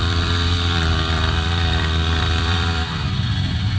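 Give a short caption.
Dirt bike engines running at a steady fast idle close by.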